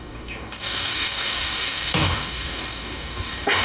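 Arepas frying in a pan on the stove: a sizzle starts suddenly about a second in and carries on, with a sharp knock of a utensil against the pan about two seconds in and a few clacks near the end.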